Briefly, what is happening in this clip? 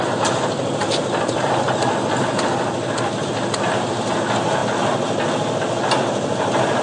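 Engine-driven concrete mixer running steadily, with a fast rattling churn and scattered light clicks.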